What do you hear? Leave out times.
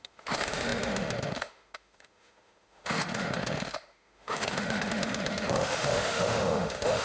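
Two-stroke gas chainsaw being pull-started.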